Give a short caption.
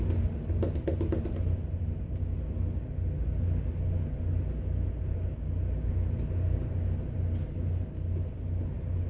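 Shaving brush working soap lather over the face in rhythmic strokes.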